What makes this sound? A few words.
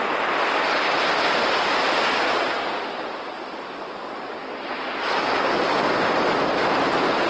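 ocean waves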